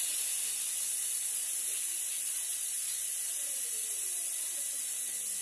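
Air hissing out through the valve stem of a motorcycle's tubeless tire as it is deflated: a steady high hiss.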